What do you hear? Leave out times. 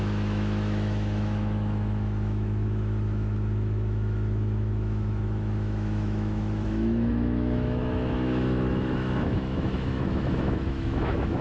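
Outboard motor of a Progress motorboat running steadily.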